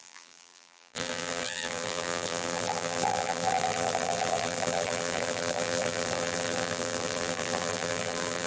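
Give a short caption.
Saeco Incanto bean-to-cup espresso machine making a coffee.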